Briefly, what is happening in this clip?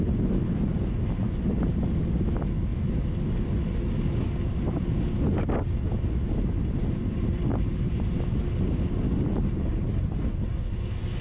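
Loud, steady wind rushing over the microphone of a camera moving quickly down a paved road, with a few small knocks.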